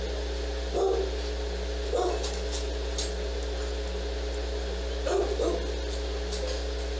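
A dog barking in single, spaced-out barks, including a quick double bark a little past the middle. A few sharp clicks and a steady low hum sit underneath.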